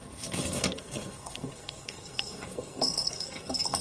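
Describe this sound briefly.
A puppy moving about in a plastic dog kennel: its claws click and scrabble on the hard plastic floor, with small scuffs and bumps.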